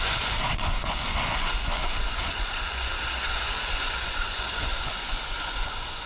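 Shallow surf washing and breaking around the wader, with wind rumbling on the microphone; a wave surges loudest about half a second in.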